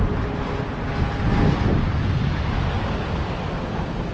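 Street traffic noise in a busy city district, steady, with a brief swell about one and a half seconds in.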